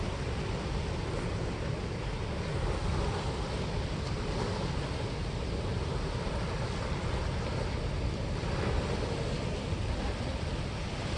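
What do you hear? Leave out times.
Turbulent water rushing and churning out of a dam spillway, a steady, loud, unbroken noise.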